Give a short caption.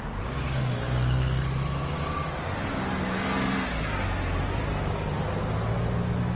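Truck engine drone with tyre and wind noise, heard from inside the cab while cruising on a highway.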